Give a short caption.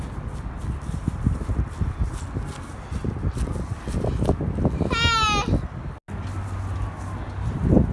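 A small child's voice.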